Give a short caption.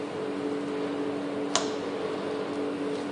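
Fork breaking up boiled potatoes on a steel platter.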